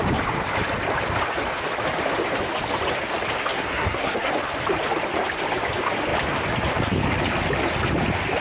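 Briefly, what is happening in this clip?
Water rushing and lapping along the hull of a small wooden sailing dinghy under way, a steady wash with small irregular slaps of chop against the bow.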